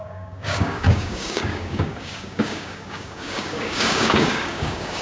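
A sharp click about half a second in, then a few softer clicks and knocks with faint handling noise, in a small quiet room.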